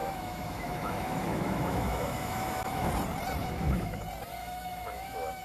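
FPV quadcopter hovering, its motors giving a steady high whine. A low rumble swells through the middle and fades after about four seconds.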